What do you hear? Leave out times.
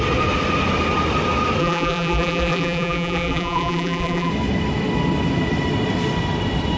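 Northern Class 331 electric multiple unit running past along the platform.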